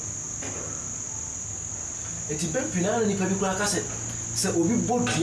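A steady high-pitched whine with a low hum beneath it, heard alone at first; a man's voice talks over it from about halfway through.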